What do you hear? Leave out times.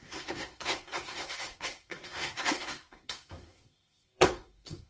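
Hands and a plastic dough scraper working a ball of sourdough on a wooden board. A run of scraping and rubbing comes first.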